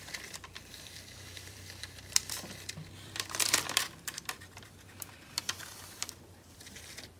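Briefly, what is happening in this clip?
Hands kneading and pressing slime full of foam beads on a sheet of paper: faint, irregular crinkling and crackling in short clusters, with quieter gaps.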